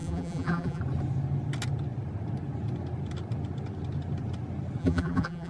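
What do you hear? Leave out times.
Scattered knocks and clicks of an aftermarket double-DIN stereo being pressed and shifted into the plastic dash trim.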